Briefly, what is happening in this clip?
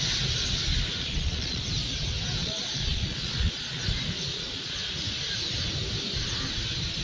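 Dense early-morning chorus of many birds chirping together, over a low, uneven rumble of wind on the microphone.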